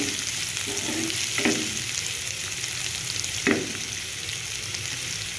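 Sliced onions and green chillies sizzling steadily in hot oil in a nonstick kadai as they sauté towards golden brown, with a spatula stirring them and scraping the pan a few times.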